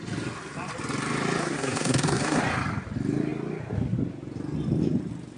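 A motorcycle engine running as the bike passes close by, growing louder to a peak about one and a half to two and a half seconds in and then easing off, with street voices around it.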